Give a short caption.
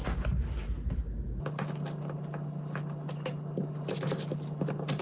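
Kitchen-knife sounds while slicing an apple on a plastic cutting board: crisp cuts and clicks as the blade goes through the fruit and taps the board.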